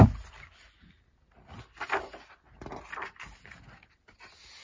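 Paper pages of a picture book being turned and handled: a thump about a quarter second in, then several short paper rustles.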